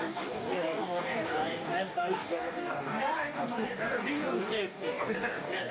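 Several people talking at once: overlapping chatter of greetings with no clear single voice.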